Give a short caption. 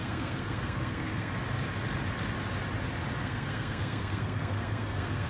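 A large engine running steadily in the background, an even low drone under a wash of mechanical noise.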